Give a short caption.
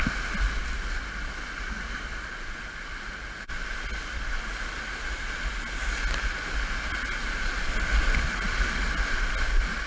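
Whitewater rapids rushing and churning around a kayak, heard from on the boat, with water splashing over the deck as it runs the rapid. A few sharp knocks stand out.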